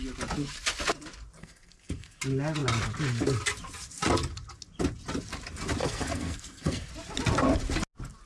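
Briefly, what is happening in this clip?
Split firewood sticks knocking and clattering against one another as they are picked up and stacked by hand, with a string of irregular sharp wooden knocks.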